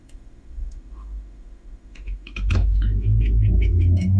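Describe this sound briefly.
Small clicks, taps and short scraping sounds of tweezers, a screwdriver and smartphone parts being handled during disassembly, with a few sharp clicks scattered through.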